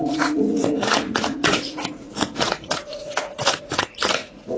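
A deck of large divination cards being shuffled overhand between the hands: a quick, uneven run of soft card flicks and slaps.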